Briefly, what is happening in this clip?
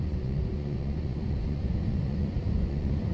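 Airliner engines heard from inside the passenger cabin, spooling up to takeoff power.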